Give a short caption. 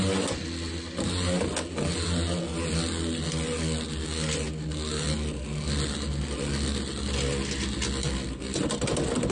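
Wyvern Gale and Sphinx Cowl Beyblade X spinning tops battling in a clear plastic stadium: a steady whirring hum as they spin on the plastic floor.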